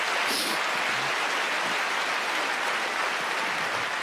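Large congregation applauding in a big auditorium, a steady wash of clapping that fades out just after.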